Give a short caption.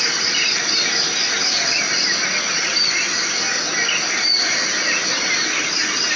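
Steady high-pitched insect trilling, with many small bird chirps scattered over it throughout.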